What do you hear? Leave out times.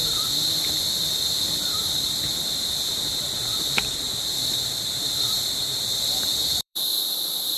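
Steady, high-pitched drone of rainforest insects chorusing.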